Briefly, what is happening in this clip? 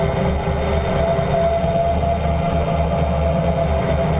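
Bicycle coasting fast downhill: a steady rush of tyres on asphalt and wind, with a sustained whine from the brakes held on for the descent, its pitch drifting slowly up and down.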